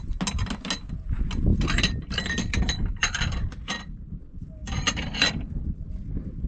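Repeated clinks and knocks of kitchenware, several short ringing strokes in quick runs, over a steady low rumble.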